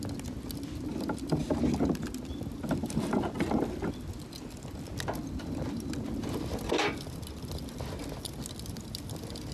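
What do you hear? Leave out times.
Thin wooden kindling sticks being handled and leaned into a tepee on the coals of a metal barbecue grill: scattered light scrapes and knocks of wood on wood and on the grill.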